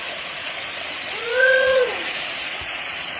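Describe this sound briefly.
Waterfall pouring steadily, heard up close.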